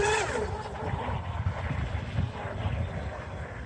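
Brushless electric motor of an RC catamaran speedboat whining steadily at full speed, growing fainter after about half a second as the boat runs away across the water. Low wind rumble on the microphone underneath.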